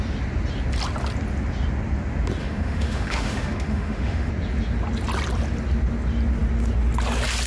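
Footsteps sinking into soft, muddy pond-bottom ground, with a few soft sloshing steps and a louder rustle near the end, over a steady low rumble.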